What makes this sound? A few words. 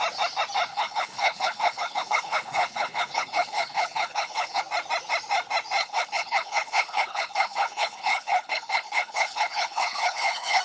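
rooster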